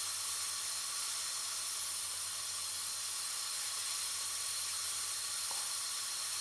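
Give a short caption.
Personal facial steam inhaler running, giving off a steady, even hiss of steam as it is breathed through the mask.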